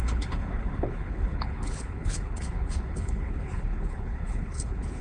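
Metal tweezers picking old soil out of a succulent's roots: light scratching, and a scatter of small clicks as grains of grit and potting soil drop onto the tray. The clicks come more often from about two seconds in.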